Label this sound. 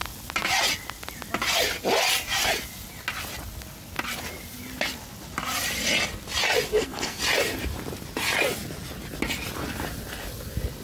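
spatula stirring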